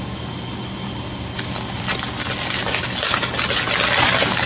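Wrapping paper crinkling and rustling as an item is unwrapped by hand, starting about one and a half seconds in, with one sharper crackle about three seconds in.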